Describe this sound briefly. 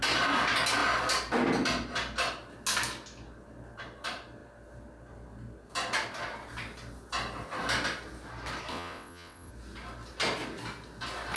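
Irregular clatter of hand tools and fittings being handled and knocked.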